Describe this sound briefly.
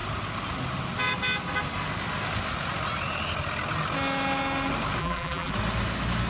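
School buses driving past on a wet street: engines running and tyres hissing on the wet road.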